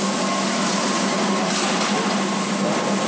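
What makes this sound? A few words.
machine noise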